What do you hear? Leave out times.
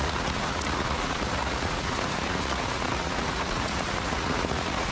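Heavy rain falling on an umbrella overhead: a dense, steady hiss of drops.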